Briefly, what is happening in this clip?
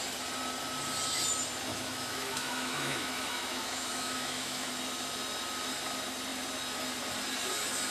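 Electric bubble machine's small fan motor running with a steady whir and a faint whine.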